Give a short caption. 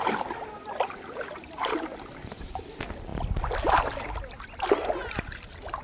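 Shallow floodwater splashing and sloshing in irregular bursts as a man wades and hauls a gill net up out of the water.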